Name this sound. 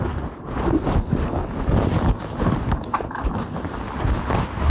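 rustling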